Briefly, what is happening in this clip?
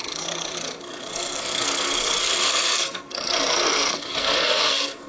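Wood lathe spinning a small spalted lid blank while a 3/8-inch bowl gouge takes cuts across its face to flatten it.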